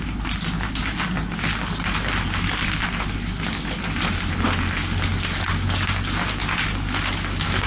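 Scattered raindrops pattering irregularly on leaves, with wind rumbling on the microphone underneath.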